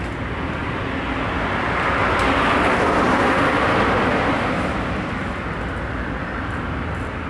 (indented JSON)
{
  "title": "Jilin Rd., Taitung City - In front of the convenience store",
  "date": "2014-09-08 07:36:00",
  "description": "Birds singing, Traffic Sound, In front of the convenience store\nZoom H2n MS+XY",
  "latitude": "22.79",
  "longitude": "121.19",
  "altitude": "13",
  "timezone": "Asia/Taipei"
}